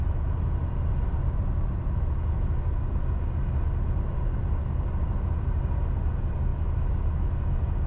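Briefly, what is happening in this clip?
Semi-truck heard from inside the cab while driving: the diesel engine's low, steady drone mixed with road and tyre noise, holding even throughout.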